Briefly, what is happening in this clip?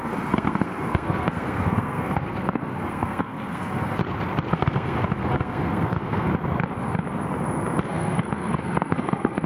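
Fireworks display: aerial shells bursting and crackling in quick succession, a dense, continuous barrage of bangs and crackle.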